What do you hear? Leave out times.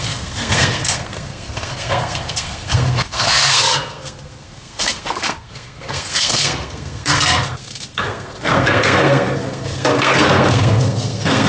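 Camping gear being handled while a winter tent is set up: irregular knocks and clinks mixed with bursts of rustling.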